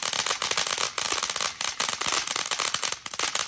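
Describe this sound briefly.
Consumer ground fountain firework spraying.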